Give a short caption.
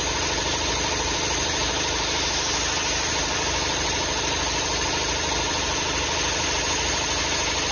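Belt grinder running steadily while a 52100 steel knife blade is ground against its abrasive belt, with a few brief rises in the hiss. The blade's bevel is being convexed to thin the edge.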